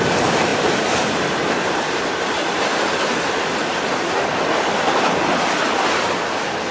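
Sea waves washing, a steady, even rushing noise.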